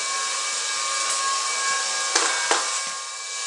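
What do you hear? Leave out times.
Small hairdryer motor and fan, run off a 9-volt battery, spinning in a cardboard-tube duct: a steady whirring whine with hiss. A few sharp knocks come over it.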